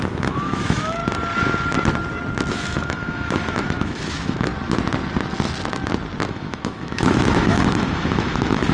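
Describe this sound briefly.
Many fireworks and firecrackers going off: a dense, irregular run of bangs and crackling pops.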